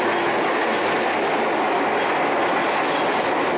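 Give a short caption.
Nagano Electric Railway local train running, heard from inside the carriage: steady, loud wheel-on-rail and running noise.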